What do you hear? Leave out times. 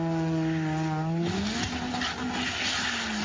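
Rally car engines at high revs.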